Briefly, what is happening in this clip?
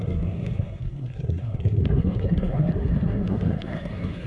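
Scuba diver breathing through a regulator, heard with the camera underwater: a hissing inhalation.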